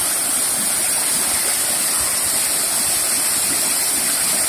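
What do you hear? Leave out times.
Waterfall and the rocky cascade of the mountain stream below it, rushing steadily: an even, unbroken hiss of falling water.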